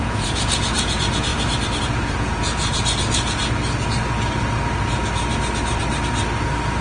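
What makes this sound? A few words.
tissue rubbing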